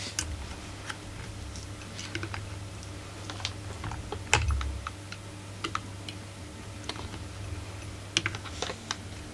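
Scattered light clicks and taps of metal tweezers against the chainsaw's carburettor mount as a stiff old gasket is picked loose, with one louder knock about halfway through.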